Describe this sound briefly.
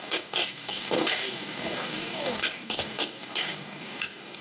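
Fried rice with chicken and egg sizzling in a large metal wok, with a long metal spatula scraping and clanking against the pan in quick, irregular strokes as the rice is tossed and scooped out.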